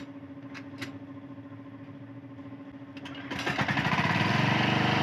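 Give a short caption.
14 HP Lifan air-cooled engine running at low speed with a few light clicks.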